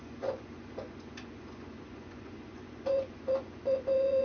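A mid-pitched test tone passing through a Boss DD-5 delay pedal cuts in briefly three times, then holds steady near the end. This is the signal coming back through an intermittent ribbon-cable connection. A few faint clicks come before it.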